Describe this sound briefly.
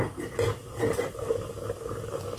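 Pot of thick radish curry bubbling as it simmers on the hob: faint, irregular small pops and blips, with an occasional light knock of a ladle in the pot.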